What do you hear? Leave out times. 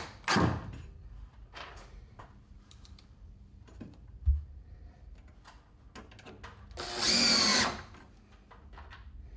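Cordless drill/driver run in four short bursts, driving screws to fasten metal angle along the edges of a cold air return opening in the ductwork. Faint clicks and knocks of handling come between the runs.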